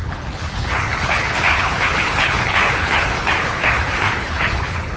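Audience applauding, the clapping building about half a second in and dying away near the end.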